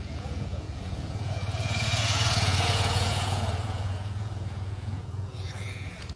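A motor vehicle's engine passing close by: a low, pulsing engine sound that grows louder to a peak about three seconds in, then fades away.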